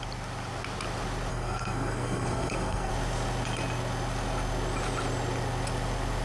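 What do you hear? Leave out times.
Scattered small clicks and scrapes of metal panorama-head parts being handled as the upper panorama plate is fitted to an aluminium L-bracket with a red-handled hex key, over a low steady hum.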